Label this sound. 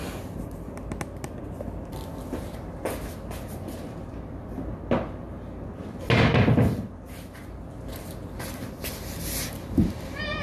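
cat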